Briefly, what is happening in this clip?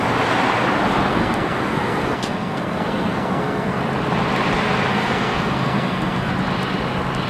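Burning semi-truck cab giving a steady roar of flame with occasional sharp crackles.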